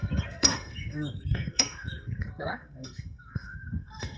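Sharp metallic clinks and knocks of steel on steel, a few strikes in the first two seconds, from work on two rail ends being set level for thermit welding.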